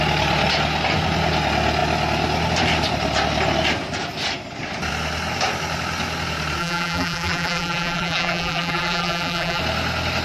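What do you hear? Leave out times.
Light truck's engine running steadily.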